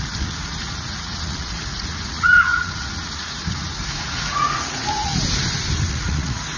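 Water-park tipping bucket dumping its load: steady running water, then a rush of falling, splashing water that swells from about four seconds in. Short high cries break through, the loudest about two seconds in.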